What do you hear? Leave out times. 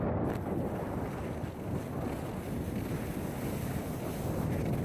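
Wind buffeting a hand-held phone's microphone while skiing downhill: a loud, steady, rumbling rush of noise.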